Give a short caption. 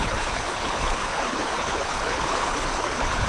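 Shallow river flowing over a rocky riffle: a steady rush of moving water.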